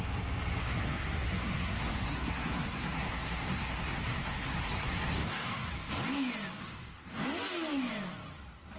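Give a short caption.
Honda VFR800's V4 engine idling steadily.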